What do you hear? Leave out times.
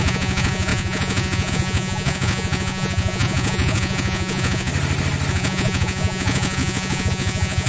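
Bandsaw mill running steadily as its blade saws through a teak log, an unbroken engine drone with a low hum under the cutting noise.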